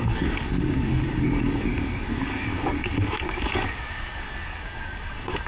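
Wind rushing over an action camera's microphone during a tandem paraglider takeoff, with a heavy low rumble that thins out about two-thirds of the way through. A few sharp knocks sound, the loudest just after the start.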